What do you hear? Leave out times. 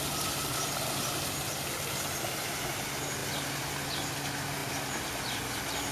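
Steady rush of water from an artificial rock waterfall pouring into a pool, with a low, steady machine-like hum underneath.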